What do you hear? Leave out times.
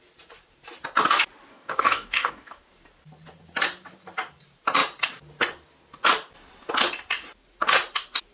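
Japanese-style hand saw cutting through a wooden broom handle held in a plastic miter box.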